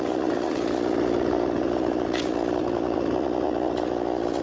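Chainsaw engine running steadily. A couple of sharp snaps come through about two and a half and four seconds in, as long-handled loppers cut through branches.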